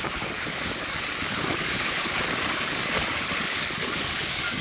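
Sea surf washing onto a rocky, pebbly shore, mixed with wind buffeting the microphone in a steady rumbling hiss.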